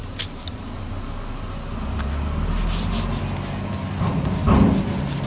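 Fingertips rubbing and smoothing a washi sticker strip onto a planner page: soft papery scraping with small clicks, and a louder rub near the end.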